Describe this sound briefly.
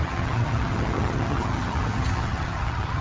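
Wind buffeting the microphone by the lakeshore.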